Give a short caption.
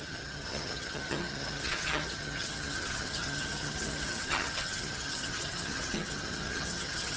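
Kitchen tap running into the sink while cooking utensils are washed by hand, with repeated clinks and knocks of metal utensils and dishes.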